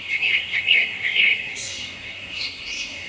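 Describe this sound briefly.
Small birds chirping and trilling in repeated short calls.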